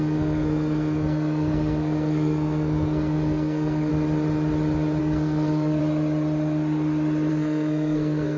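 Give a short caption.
Felder D951 thickness planer running empty, its cutterhead spinning and feed rollers driven: a steady, even hum that holds one pitch. The machine has just been fully overhauled with new SKF bearings, and the owner calls it in ideal condition.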